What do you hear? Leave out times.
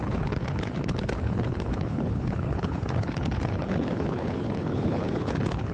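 Steady wind rushing over the microphone of a moving motorcycle, with the bike's running and road noise underneath.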